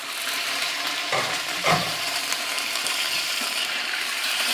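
Chunks of jaggery dropping from a plate into a pot of hot water and oil, with two thuds about a second and a half and two seconds in, over a steady hissing sizzle from the pot.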